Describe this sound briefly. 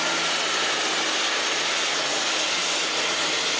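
John Deere 4010 super stock pulling tractor's diesel engine running flat out under heavy load as it drags the weighted sled, loud and steady.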